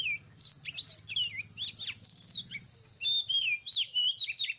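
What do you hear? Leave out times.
Oriental magpie-robin singing: fast runs of varied whistled notes and sharp down-slurred chirps in bursts separated by short pauses, over a thin steady high tone.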